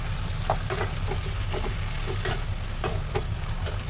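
Metal spoon stirring potato pieces in a metal kadhai, scraping and knocking against the pan a few times, over a steady sizzle of frying.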